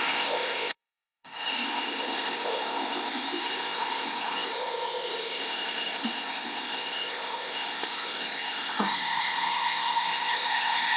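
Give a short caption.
Steady workshop machine noise.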